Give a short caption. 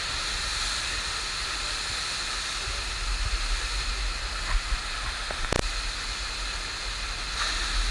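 Steady rushing water of a FlowRider wave machine, a thin sheet of water pumped at speed up the blue ramp.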